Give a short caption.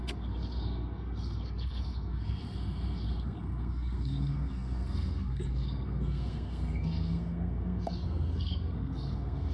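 Small birds chirping again and again over a steady low rumble of outdoor background noise.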